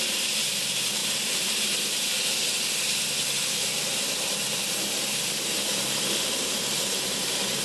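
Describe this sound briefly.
Street traffic at a city intersection.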